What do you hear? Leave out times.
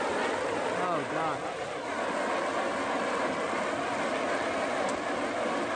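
A hard water jet spraying onto the vinyl liner of an above-ground pool, washing off green algae grime, over a steady machine-like hum.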